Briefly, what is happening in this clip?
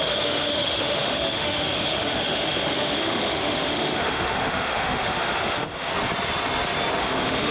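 Steady jet aircraft noise on an airfield ramp: a broad rumble with a thin, steady high-pitched whine over it, briefly interrupted by a couple of cuts.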